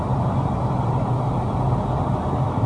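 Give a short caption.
Car engine idling, heard from inside the cabin as a steady low hum while the car creeps forward at walking pace.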